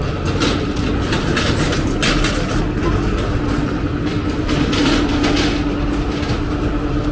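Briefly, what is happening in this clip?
Town street ambience: a constant low rumble.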